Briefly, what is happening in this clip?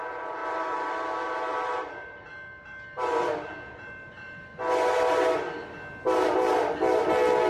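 Railroad crossing bell ringing rapidly while an approaching Amtrak passenger train sounds its horn in a series of blasts, short taps and longer ones.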